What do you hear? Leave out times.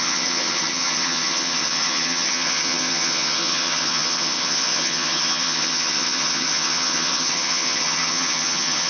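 Gas brazing torch burning with a steady, even hiss as an access valve is brazed onto a refrigerator compressor's tube.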